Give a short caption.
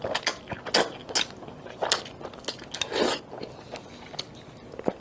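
Close-miked eating.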